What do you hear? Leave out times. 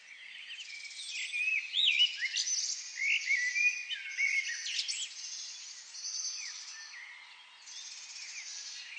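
Several songbirds singing and calling together, short chirps and whistled phrases overlapping throughout.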